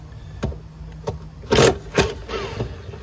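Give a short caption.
A cordless driver whirs in short runs, backing screws out of an old outboard motor's metal lower housing. Between runs, sharp metallic clicks and knocks come from the tool, screws and cowling panels being handled.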